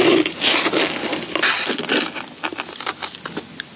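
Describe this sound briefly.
A strawberry tart with a dark cookie crust being cut with a plastic knife, with soft scraping and crackling.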